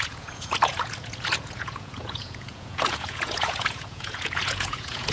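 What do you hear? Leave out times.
Soapy water splashing and sloshing in a plastic basin as hands scrub a baby monkey, in short irregular splashes.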